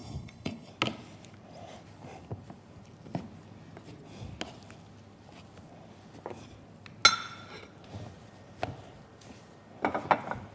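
A metal utensil scraping and knocking against a glass bowl as potatoes are mashed, in scattered irregular taps, with one sharper ringing clink about halfway through and a few quick knocks near the end.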